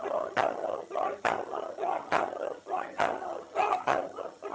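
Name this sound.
chest-beating crowd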